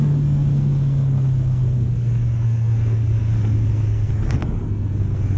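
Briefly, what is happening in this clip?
Kawasaki Z750 inline-four engine heard from the bike while riding.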